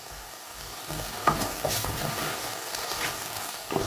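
Wooden spoon stirring and scraping a softened onion-tomato masala around an aluminium karahi, over a faint steady sizzle of the oil. A few sharper scrapes stand out, the strongest about one and a half and four seconds in.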